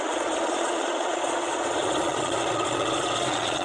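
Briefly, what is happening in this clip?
Tracked rice combine harvester cutting paddy, its engine and threshing machinery running steadily under load with a constant hum.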